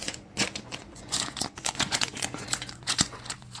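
Packaging of a mailed package crinkling and tearing as it is opened, in irregular bursts of crackles.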